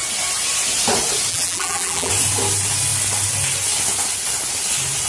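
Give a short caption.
Masala-coated croaker fish sizzling in hot coconut oil in a flat pan.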